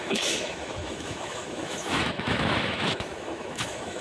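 Water splashing a few times in short, sudden bursts as a man moves about waist-deep in a muddy pond, over a steady background rush.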